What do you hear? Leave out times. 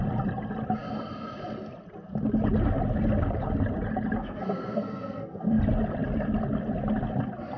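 A diver breathing underwater during spearfishing.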